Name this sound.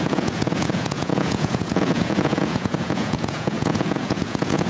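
fireworks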